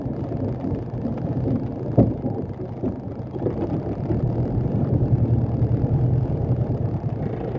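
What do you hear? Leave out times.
Heavy truck's diesel engine running, heard from inside the cab while driving.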